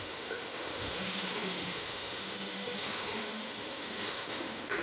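A ladle scooping curry out of an aluminium pot, with soft scrapes and a few knocks about a second in. Under it runs a steady rushing hiss that swells a few times.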